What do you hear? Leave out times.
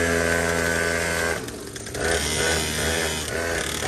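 Small engine of a mini pocket bike running steadily at idle.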